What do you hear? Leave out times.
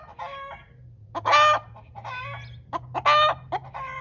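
Chicken clucking and calling.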